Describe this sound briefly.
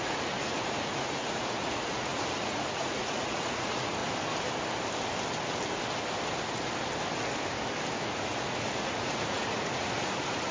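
Heavy rain falling steadily on garden plants, pots and wet paving: an even, unbroken hiss.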